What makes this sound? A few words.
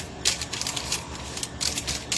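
paintbrush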